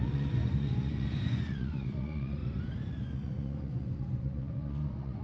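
A motorcycle engine running, steady and low, with its pitch falling about two seconds in.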